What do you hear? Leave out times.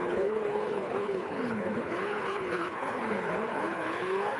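Several kartcross buggies racing on a dirt track, their high-revving motorcycle engines overlapping in a wavering whine.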